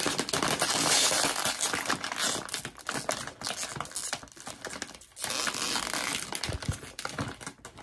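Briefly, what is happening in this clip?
Plastic potato chip bag crinkling and crackling as it is handled and pulled open.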